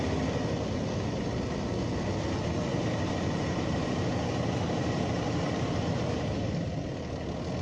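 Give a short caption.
Mercedes-Benz O305 city bus from 1985 with its OM407 six-cylinder diesel engine, running and driving, heard on board. The engine note rises and falls.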